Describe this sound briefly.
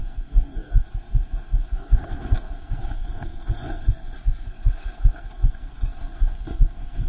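Irregular low thumps and rustling from a body-worn action camera being jostled as the angler moves and handles his gear.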